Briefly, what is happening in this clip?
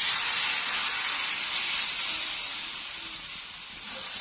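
Thin rice-flour ghavne batter sizzling loudly on a hot, oiled cast-iron kavil pan just after it is poured. The hiss fades steadily as the pancake sets.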